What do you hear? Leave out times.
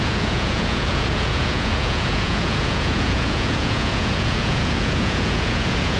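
Steady rush of wind over a camera mounted on the wing of an aircraft in flight, with the drone of the propeller engines low beneath it.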